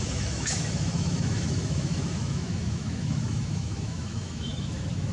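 Steady low rumble like a motor vehicle's engine running, with one sharp click about half a second in.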